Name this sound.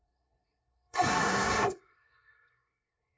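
air horn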